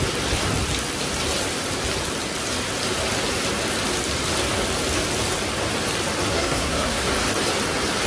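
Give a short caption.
Heavy rain pouring steadily onto a flooded concrete yard and leafy plants.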